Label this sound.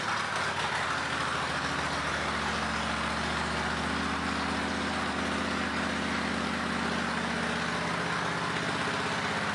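motorcycle engine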